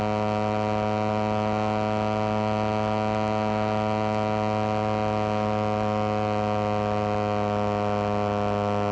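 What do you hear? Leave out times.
Suzuki GSX-R150's single-cylinder four-stroke engine held at high revs during a top-speed run, a loud steady drone.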